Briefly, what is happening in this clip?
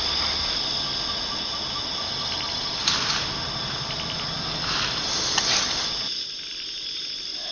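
Steady, high-pitched insect chorus of crickets.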